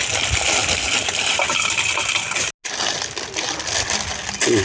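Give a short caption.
Plastic instant-noodle packets being torn open and crinkled by hand, a faint crackling with a few sharp clicks.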